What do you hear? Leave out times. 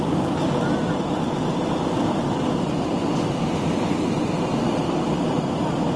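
Steady cabin noise of an airliner in flight: the jet engines and rushing air heard from inside, a constant low noise with no change in pitch or level.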